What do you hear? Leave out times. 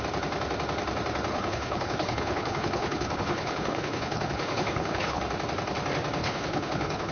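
CNY E900 portable computerized embroidery machine stitching: a rapid, steady needle clatter as the hoop carriage moves the fabric, on a test run after its mainboard was replaced.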